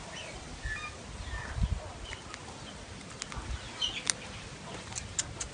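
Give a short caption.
Frizzled Pekin bantam chickens making faint soft calls, with scattered light ticks as they peck at a wooden log.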